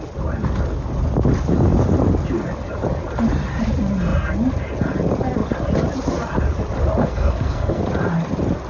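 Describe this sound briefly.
Wind buffeting the microphone on a boat at sea, over the wash of waves against the hull.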